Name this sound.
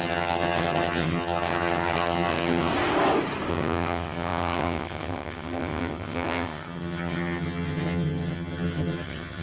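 jet engine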